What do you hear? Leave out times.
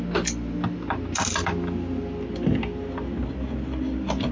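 Irregular sharp clicks and taps of a hand screwdriver backing small screws out of a robot vacuum's plastic housing, with the screws and plastic parts knocking as they are handled, about a dozen unevenly spaced.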